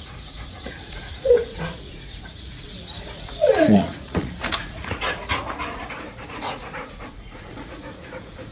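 Dog panting and giving short whines, with a longer whine falling in pitch about three and a half seconds in.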